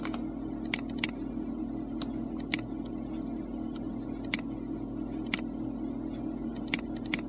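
Computer mouse clicking: about eight sharp, separate clicks, a few in quick pairs, over a steady low hum.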